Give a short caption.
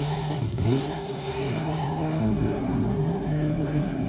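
A sand drag rail dragster's engine launching.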